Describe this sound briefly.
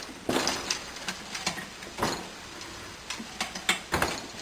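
Hand-operated Ridgid ratchet pipe threader cutting a tapered thread on 3/4-inch pipe.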